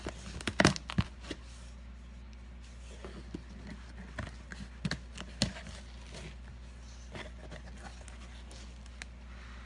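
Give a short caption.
Packing tape being picked at and torn off a cardboard box, with crackling rips and cardboard scraping in irregular bursts.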